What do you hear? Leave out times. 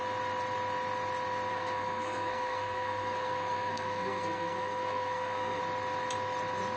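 Steady electrical hum with a constant whine, unchanging throughout, and a few faint clicks.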